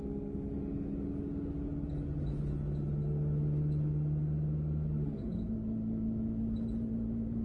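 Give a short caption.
Inside an Alexander Dennis Enviro 200 single-decker bus under way, its engine pulling hard over steady road rumble. The engine note climbs.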